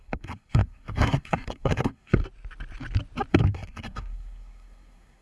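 Shallow sea water splashing and knocking against a hand-held action camera at the waterline: a rapid, irregular run of thumps and splashes, giving way about four seconds in to a low rumble that fades out.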